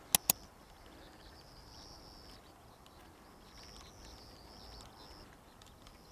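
Two short, sharp clicks in quick succession about half a second in, then faint outdoor background with a high, thin sound that comes and goes, like an animal call.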